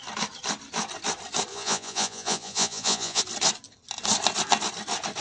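A peeled cucumber is being grated on a flat metal hand grater in quick, rhythmic rasping strokes, about four a second. The strokes break off briefly about three and a half seconds in, then resume.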